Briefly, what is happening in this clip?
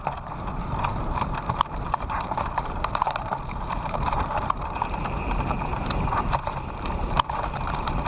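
Mountain bike ridden fast downhill over a rough dirt and stone track: continuous tyre noise on gravel with constant small rattles and knocks from the bike, and wind buffeting the camera's microphone.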